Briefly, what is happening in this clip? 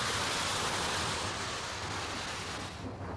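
LNER A4 Pacific steam locomotive No. 4468 Mallard moving off slowly.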